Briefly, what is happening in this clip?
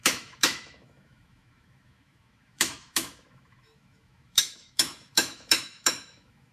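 Hammer blows on a flat metal strip clamped in a bench vise, knocking it over to make a bend.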